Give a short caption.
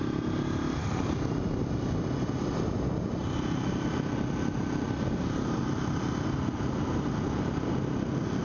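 Kawasaki Ninja 250's parallel-twin engine heard from the rider's helmet: running steadily at low speed.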